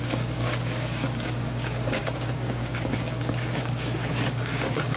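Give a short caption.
Scissors cutting the packing tape on a small cardboard box and the box being opened, heard as scattered clicks, snips, taps and cardboard rustles.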